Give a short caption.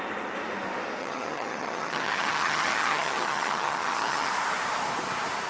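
Jet engines of Boeing 777-300 airliners on landing and rollout: a continuous rushing roar that swells and eases several times.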